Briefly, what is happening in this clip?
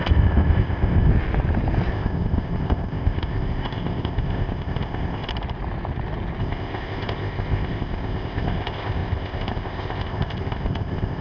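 Wind buffeting a GoPro microphone on a fast mountain-bike descent, over a steady low rumble of the tyres on rough pavement, with frequent sharp rattles and clicks from the bike's parts over bumps.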